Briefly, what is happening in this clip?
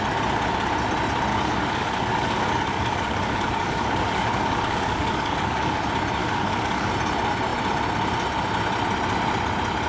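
Diesel engine of a loaded semi-trailer truck idling steadily.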